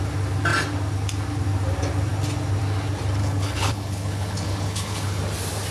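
Steady low hum of kitchen equipment, with a few sharp taps and clinks of eggs and steel bowls, the loudest about half a second in.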